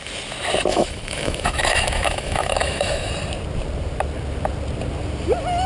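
Low wind rumble on a pole-held camera's microphone, with several sharp clicks and knocks in the first three seconds. Near the end a short rising call or whistle is heard, then held briefly.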